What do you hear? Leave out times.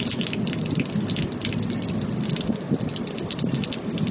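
Steady stream of water draining from a Mako Pro Skiff's hull drain and splattering onto pavement. The water has leaked into the hull during a day afloat with the live well and aerator unused, which the owner takes for a hull problem.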